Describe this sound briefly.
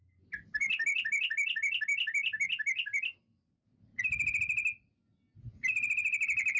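Yellow-vented bulbul (trucukan) singing loudly in rapid chattering trills.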